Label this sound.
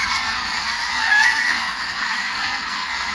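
goose flock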